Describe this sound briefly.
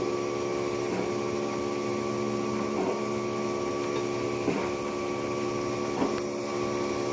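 Monoprice Select Plus 3D printer running a print.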